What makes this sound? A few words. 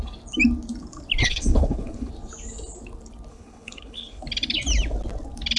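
birds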